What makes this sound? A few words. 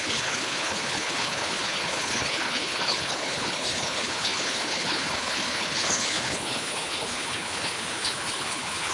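rain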